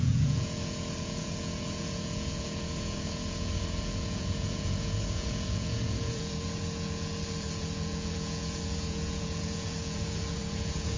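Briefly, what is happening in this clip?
Aerosol spray paint can hissing steadily as paint is sprayed onto a motorcycle engine cover.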